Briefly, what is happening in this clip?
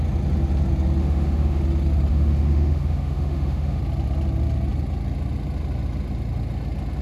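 Diesel engine running steadily on almond-handling machinery, a nut elevator with its nut cart.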